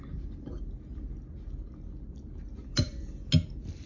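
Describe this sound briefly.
A utensil stirring mushrooms in a frying pan, scraping and clinking against the pan in quick strokes over a steady hiss from the pan.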